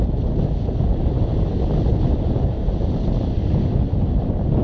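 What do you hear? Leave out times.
Wind buffeting the camera's microphone.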